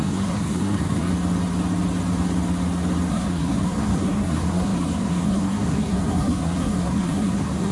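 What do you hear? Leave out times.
Miele W4449 front-loading washing machine running a Hygiene 60°C wash: a steady low hum with a faint pulsing above it, with no pauses or changes.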